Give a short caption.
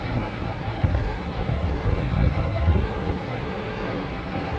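Jet airliners heard from a distance.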